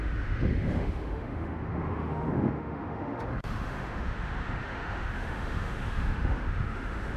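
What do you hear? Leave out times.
Road traffic passing close by on a multi-lane city highway.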